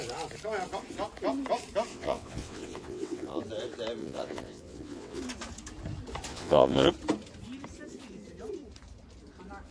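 Domestic racing pigeons cooing in their lofts: many short, overlapping coos throughout, with one louder burst about six and a half seconds in.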